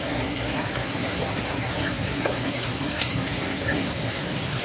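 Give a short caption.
Saltwater reef aquarium's circulating water trickling steadily, with a steady low pump hum underneath and a few faint clicks.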